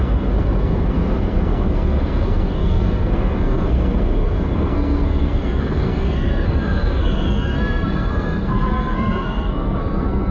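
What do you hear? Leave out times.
New York City subway train running on the rails with a steady low rumble.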